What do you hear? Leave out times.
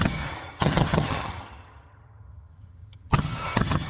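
Suppressed FN SCAR 16S rifle in 5.56×45 firing two quick strings at steel plate targets, each hit ringing the steel.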